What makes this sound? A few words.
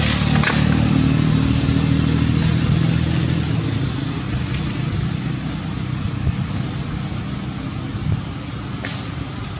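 motorbike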